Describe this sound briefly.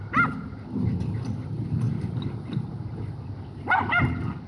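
Black mouth cur hog dogs and another dog barking and yipping in quick clusters of short, sharp calls as they attack a wheelbarrow, over a steady low rumble.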